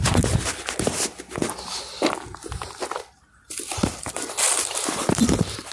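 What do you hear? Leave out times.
Phone handling noise as the phone is picked up: fingers rubbing and knocking against the microphone in loud, crackly spells.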